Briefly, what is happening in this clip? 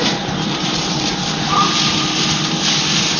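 Soft, intermittent rustling and crackling of dry swamp grass as a white-tailed buck walks through it, over a steady low hum.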